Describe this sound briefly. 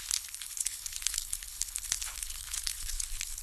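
Fingers scratching and rubbing a round woven straw coaster held close to the microphones: a continuous dry, crackly rustle made of many fine clicks, swelling and easing in waves.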